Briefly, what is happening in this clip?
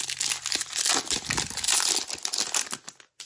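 Foil wrapper of a Panini Prizm trading card pack being torn open and crinkled by hand.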